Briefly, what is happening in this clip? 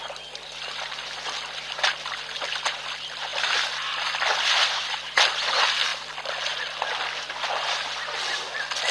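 African bush elephant sloshing and splashing in a shallow mud wallow with its trunk, irregular wet slaps and splatters of muddy water coming in uneven bursts.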